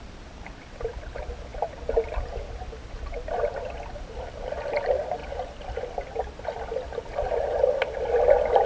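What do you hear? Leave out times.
Muffled underwater water noise, bubbling and sloshing as heard through an underwater camera.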